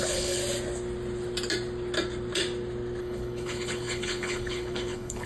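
Kitchen tap running water into a glass sauce jar, with a steady hum from the tap and a few light clicks about two seconds in.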